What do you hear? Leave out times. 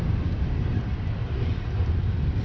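Double-stack intermodal freight train rolling past: a steady, loud low rumble and rattle of steel wheels on the rails, with a few faint clicks.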